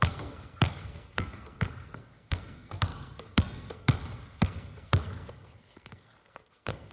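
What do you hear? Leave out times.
Basketball dribbled on a hardwood gym floor.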